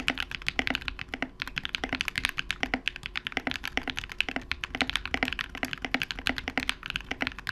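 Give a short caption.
Fast continuous typing on a modded GK61 60% mechanical keyboard with lubed KTT Rose linear switches, a PE-foamed build and a bottom case filled with pennies and Kilmat dampening.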